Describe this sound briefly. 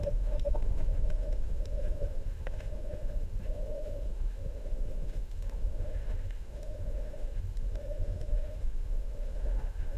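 Muffled underwater sound picked up by a GoPro Hero3 Silver in its waterproof housing.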